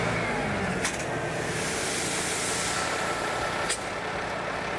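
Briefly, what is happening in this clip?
Dump truck's diesel engine running while its raised bed empties a load of dirt, with the sliding dirt adding a steady rush.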